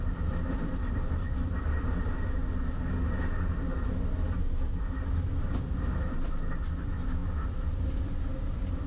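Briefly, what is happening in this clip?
SL95 tram running along the track between stops.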